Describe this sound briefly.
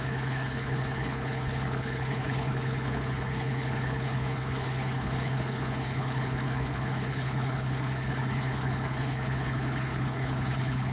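2003 John Deere 400D articulated haul truck's Mercedes-Benz six-cylinder turbo diesel running steadily at idle.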